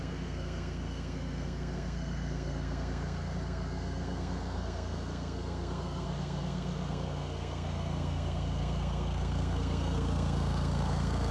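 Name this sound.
tractor engine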